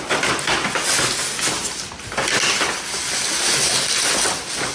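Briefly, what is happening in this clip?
Paper gift bag and tissue paper rustling and crinkling as hands dig into the bag and pull out a present.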